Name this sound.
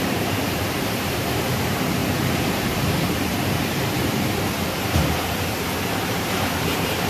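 background noise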